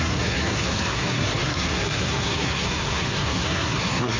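Steady car-cabin noise: a low engine and road rumble under an even hiss. Right at the end a voice begins a short wavering hum.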